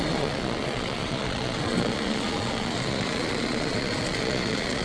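Steady, even background noise of a busy exhibition hall, with no single sound standing out.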